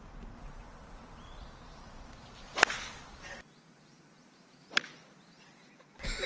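A golf club strikes the ball on a tee shot: one sharp crack about two and a half seconds in, and the same strike heard again about two seconds later from a second angle. A low rumble lies under the first crack.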